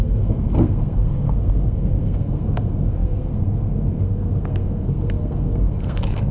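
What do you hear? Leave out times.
A car driving, heard from inside its cabin: a steady low rumble of engine and road noise, with a few light clicks and knocks scattered through it.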